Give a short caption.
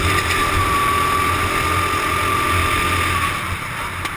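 Racing kart engines running at speed, heard through a helmet-mounted camera: a steady engine note that rises and falls with the throttle through the bends.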